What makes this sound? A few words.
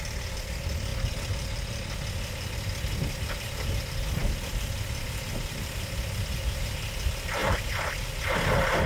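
truck engine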